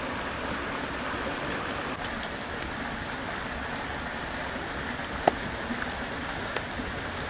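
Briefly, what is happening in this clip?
Shallow rocky stream running steadily.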